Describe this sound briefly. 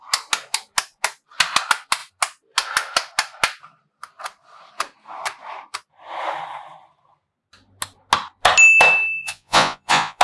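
Small magnetic balls snapping together as blocks of them are pressed into a sheet.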